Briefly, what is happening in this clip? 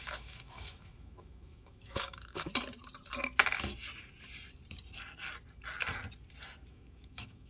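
A plastic bottle and fishing line being handled.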